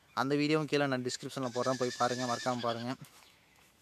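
A man speaking in Tamil, with a short pause near the end.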